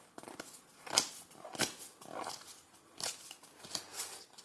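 Pokémon trading cards being flipped through by hand, each card slid off the stack with a soft flick. About seven faint, irregular flicks, the loudest a little over a second in.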